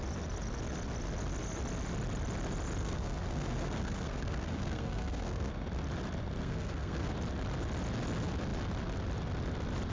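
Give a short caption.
Suzuki DL650 V-Strom's V-twin engine running steadily while riding, heard through a camera mounted on the bike, mixed with a loud, even rush of wind and road noise on the microphone.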